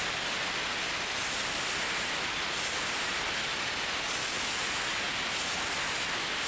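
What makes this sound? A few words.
angle grinder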